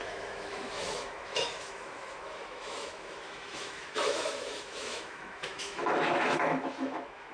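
Rustling and clattering as a webbing tie-down strap is handled around a stack of empty tin cans, with brief knocks and a louder rattle about five and a half seconds in.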